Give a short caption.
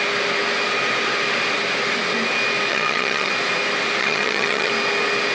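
Canister vacuum cleaner running steadily, a constant motor whine over the rush of suction air as the wand is worked along the floor and walls.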